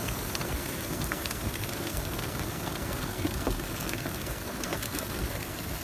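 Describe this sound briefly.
Hail mixed with heavy rain pelting down on the car and the pavement, heard from inside the car: a dense, steady patter of countless small hits.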